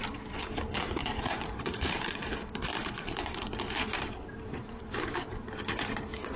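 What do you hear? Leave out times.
Plastic packaging being handled: crinkling and rustling with a rapid, irregular string of small clicks and taps, over a faint steady hum.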